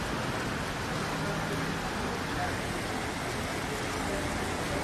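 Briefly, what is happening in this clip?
Heavy rain pouring onto a wet street and pavement in a steady hiss, with vehicles driving through the water on the road.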